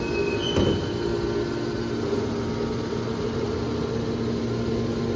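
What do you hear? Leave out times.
Electric motor and hydraulic pump of a scrap-metal baler's power unit running with a steady hum.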